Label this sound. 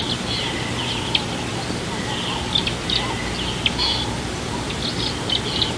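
birds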